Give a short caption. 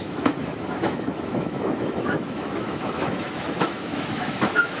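Train carriage wheels running on the rails and slowing into a station, heard from the carriage window: a steady rumble with clicks over the rail joints and short wheel squeals.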